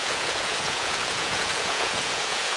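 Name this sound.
river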